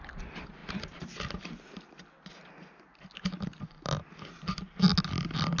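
Wet mouth sounds of someone eating a spoonful of mayonnaise: irregular smacking and small clicks. In the last second or so there are muffled closed-mouth voice sounds.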